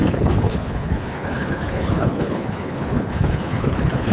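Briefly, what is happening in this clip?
Indistinct chatter of several people's voices mixed with outdoor background noise, with no single clear speaker.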